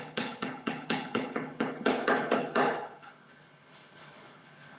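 Small hammer tapping on a wooden box, a quick run of light taps, about four or five a second, that stops about three seconds in.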